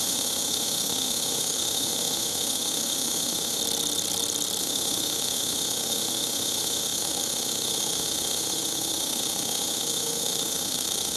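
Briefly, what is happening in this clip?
Mini hot-air Stirling engine running on its own, a steady light mechanical clatter from its piston, crank and flywheel.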